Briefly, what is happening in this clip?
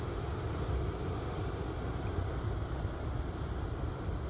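Steady low rumble and rush of water pouring out of a dam's outflow into the river channel.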